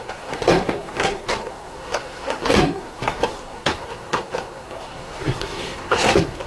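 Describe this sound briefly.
An optical drive being slid into the front drive bay of a metal PC tower case.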